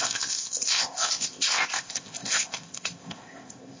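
Foil trading-card pack wrapper being torn open and crumpled in the hands: a run of sharp crinkling tears, loudest about one and close to two seconds in, dying down to a few faint rustles near the end.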